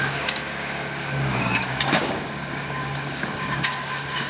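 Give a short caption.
Heavy diesel earthmoving machine running steadily.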